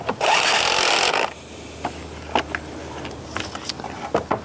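A cordless ratchet runs for about a second, spinning down the nut on a car battery's positive terminal clamp. A few light clicks and taps of metal and plastic handling follow.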